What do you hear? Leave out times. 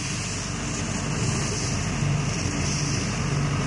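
ODB 650 trailer-mounted leaf vacuum running steadily, its engine driving the fan that sucks raked leaves up the intake hose.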